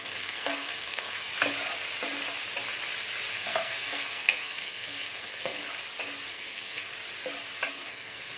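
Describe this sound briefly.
Sliced onions sizzling in hot coconut oil in a non-stick kadai while a steel ladle stirs them, with scattered clicks and scrapes of the ladle on the pan.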